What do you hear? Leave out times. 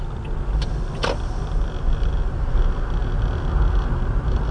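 Steady low rumble of engine and tyres inside a moving car, picked up by a windscreen-mounted dashcam.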